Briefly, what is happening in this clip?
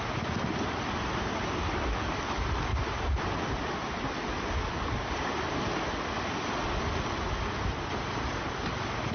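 Swollen, fast-flowing muddy river rushing steadily, with a few louder low thumps now and then.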